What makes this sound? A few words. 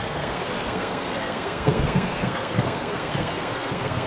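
thunderstorm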